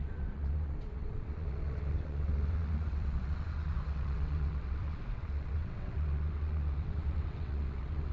新生公園, Taipei EXPO Park - Walking through the park
Walking through the park, Traffic Sound, Aircraft flying through, Sunny afternoon
Please turn up the volume a little
Binaural recordings, Sony PCM D100 + Soundman OKM II
Zhongshan District, Taipei City, Taiwan, 28 February